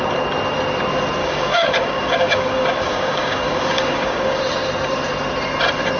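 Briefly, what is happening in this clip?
Scattered light metallic clicks and taps as hands work small metal fittings at a vacuum pump's inlet flange.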